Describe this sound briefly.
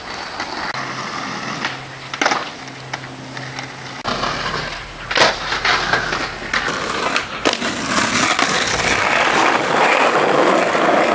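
Skateboard wheels rolling over concrete and stone paving, with sharp clacks of boards popping and landing. A few separate clacks come in the first part.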